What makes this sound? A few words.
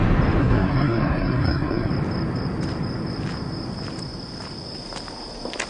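explosion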